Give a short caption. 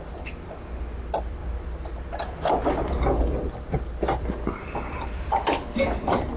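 Hands working cables and plastic parts of a C-arm monitor cart.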